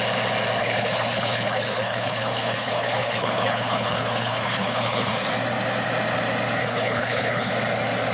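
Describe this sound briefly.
Gleaner R60 combine's diesel engine running steadily at constant speed: an even low drone that does not rise or fall.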